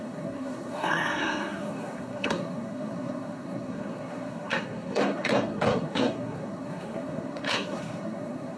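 Knocks and clicks of metal parts as a mini drill press is adjusted by hand. There is a brief scrape early on, then a quick run of sharp knocks in the middle and a single one later.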